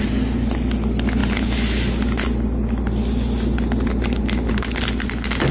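Close rustling and crinkling handling noise, with many small crackles throughout.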